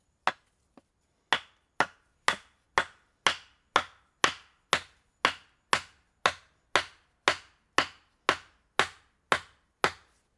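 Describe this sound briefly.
Wooden stakes being pounded into the ground with a wooden pole.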